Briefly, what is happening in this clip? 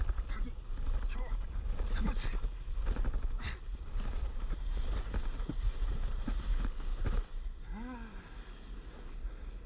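Water rushing and splashing against a camera mounted low on a stand-up paddleboard riding a wave, with wind buffeting the microphone.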